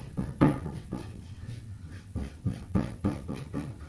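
A light abrasive pad scrubbing over silver leaf on a painted wood surface in short, uneven strokes. The loudest stroke comes about half a second in.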